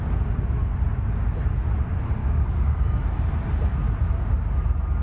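Steady low outdoor rumble, strongest in the bass, with no distinct events.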